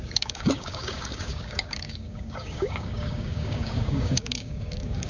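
Hooked catla fish thrashing at the surface in shallow water, splashing several times as it is drawn in on the line, over a steady low rumble.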